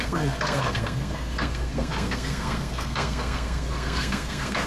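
Rice sizzling in a hot pan on a gas range as a utensil stirs and scrapes it around the pan in irregular strokes, over a steady low hum.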